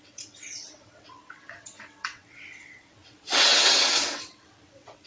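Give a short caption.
A woman forcefully blowing air out through her nose, one nostril pinched shut.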